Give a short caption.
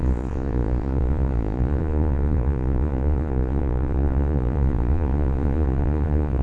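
Car driving at speed on an expressway: a steady low rumble of tyres and engine.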